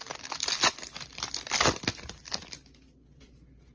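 Foil wrapper of a football trading-card pack being torn open and crinkled, a dense run of crackles that stops about three seconds in.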